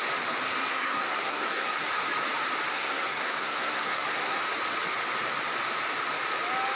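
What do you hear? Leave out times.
Waterfall and the white-water rapids of its rocky stream: a steady, even rush of falling and churning water.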